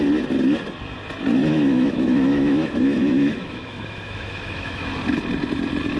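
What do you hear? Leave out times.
Husqvarna TC250 single-cylinder two-stroke motocross engine heard from on the bike, its pitch repeatedly climbing and falling as the throttle is worked.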